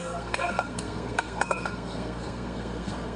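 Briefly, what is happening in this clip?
A metal spoon clinking and tapping against glass and ceramic bowls while spooning cheese into soup bowls, in irregular sharp clicks, over a steady low hum.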